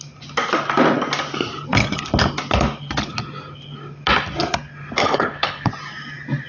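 Loose transistors and small metal parts clattering in a clear plastic parts box as a hand rummages through them: several bursts of clicks and rattles, over a steady low hum.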